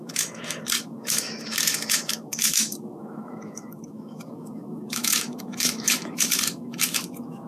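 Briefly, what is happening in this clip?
Rubik's cube being turned quickly by hand during a solve: rapid plastic clicking and clacking of the layers, in bursts of quick turns separated by short pauses.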